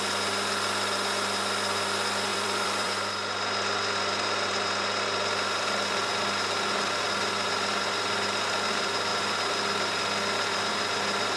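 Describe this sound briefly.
Milling machine spindle turning a 12 mm carbide end mill at about 1000 rpm while it cuts along a metal bar, a steady machine hum with the whir of the cut.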